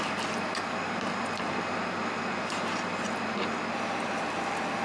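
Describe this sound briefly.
Kitchen knife cutting raw squid tentacles on a plastic cutting board: faint, scattered ticks of the blade meeting the board over a low hiss.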